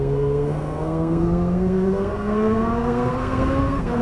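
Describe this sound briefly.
Kawasaki Ninja H2's supercharged inline-four running through a Vandemon Performance aftermarket exhaust under acceleration, the engine note climbing steadily.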